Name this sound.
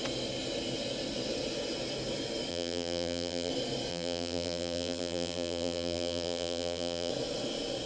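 stove burner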